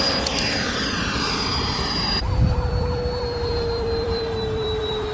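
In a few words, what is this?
ducted fan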